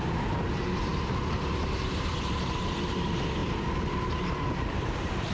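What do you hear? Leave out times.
Kart engine heard from on board during a race, running continuously at high revs, its pitch rising as it accelerates and dropping each time it slows, several times over.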